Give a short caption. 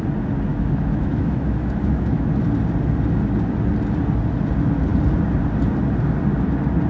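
Steady road and engine noise heard inside a car's cabin as it drives along at speed: a low, even rumble.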